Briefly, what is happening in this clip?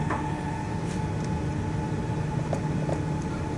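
Steady machinery hum with several steady tones in it, under scattered small clicks of a screwdriver and wire terminals being worked on a terminal block.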